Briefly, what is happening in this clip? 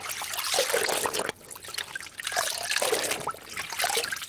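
Running water trickling and splashing, rising and falling in uneven swells.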